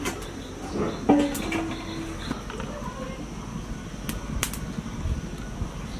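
Light clicks and taps of an aluminium kadai and a plastic oil bottle being handled as mustard oil is poured into the pan, with a brief ring about a second in. A steady faint high whine runs underneath.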